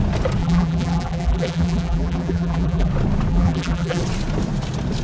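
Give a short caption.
Off-road vehicle's engine running steadily at low speed, heard from inside the cab, with frequent small knocks and rattles as the vehicle bumps along a rough dirt track.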